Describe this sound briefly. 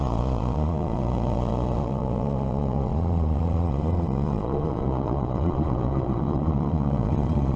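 Predator 670cc V-twin go-kart engine running.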